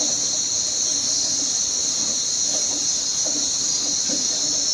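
Night chorus of crickets and other insects: a steady, high-pitched shrill.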